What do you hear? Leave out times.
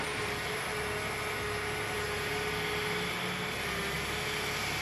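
Caterpillar 336E hydraulic excavator's diesel engine running under load while digging, its pitch swelling up and back down with each dig-and-swing cycle.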